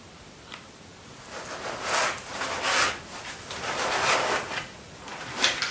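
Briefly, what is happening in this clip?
Packaging and parts being handled at close range: two faint clicks.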